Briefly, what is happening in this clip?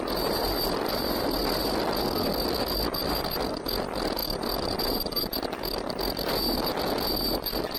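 Automatic 3D face mask making machine, with servo drives and ultrasonic welding units, running at speed: a steady mechanical clatter with a constant high-pitched whine over it.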